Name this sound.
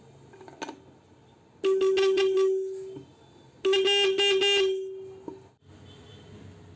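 vehicle horn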